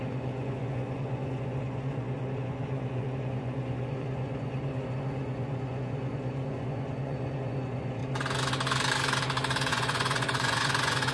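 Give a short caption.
Idling diesel engine of a Freightliner roll-off truck, running steadily.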